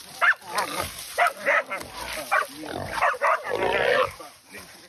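Hunting dogs barking and a caught wild hog squealing as the dogs hold it down, in a run of short, sharp cries about once a second.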